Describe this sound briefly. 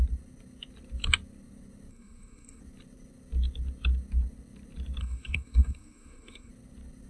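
Typing on a computer keyboard in two short runs of key clicks.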